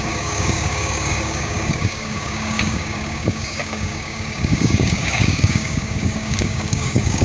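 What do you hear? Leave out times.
JCB 3DX backhoe loader's four-cylinder diesel engine running under load as the backhoe digs.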